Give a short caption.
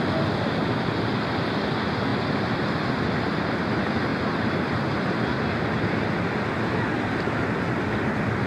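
A rocky mountain creek rushing over boulders: a steady, even rush of water with no let-up.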